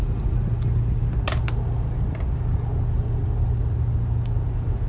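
A steady low rumble with two short, sharp clicks close together about one and a half seconds in.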